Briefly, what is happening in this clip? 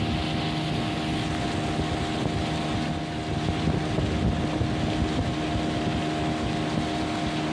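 Small fishing boat's motor running at a steady cruising speed, a constant hum over rushing water and wind on the microphone.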